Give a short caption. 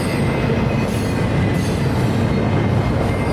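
Double-stack intermodal freight train's well cars rolling past at steady speed. A continuous loud rumble of steel wheels on rail carries a steady, thin high wheel squeal and scattered clicks.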